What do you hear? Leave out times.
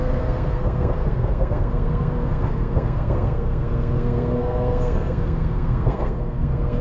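Infiniti Q50's VR30 twin-turbo V6, tuned on E85 with bolt-ons, heard from inside the cabin while driving under load.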